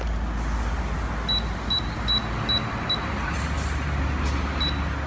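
Dometic 24-volt microwave oven keypad beeping as its buttons are pressed: five short high beeps in quick succession, then two more near the end. A steady low hum runs underneath.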